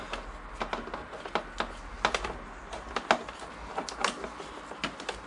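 Irregular small metallic clicks and ticks as a hex key is turned and reset in the screws that clamp a motorcycle's handlebar switch housing together.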